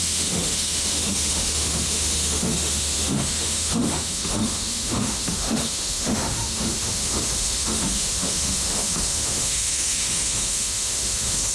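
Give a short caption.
Steam locomotive hissing steadily.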